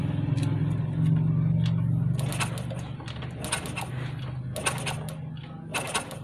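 Kick-starter of a Keeway RCS 125 single-cylinder motorcycle kicked about four times, a sharp clack roughly every second, turning the engine over without it starting while the spark is being checked: the spark plug is worn out and gives only a weak spark. A steady low hum runs under the first two seconds or so and fades.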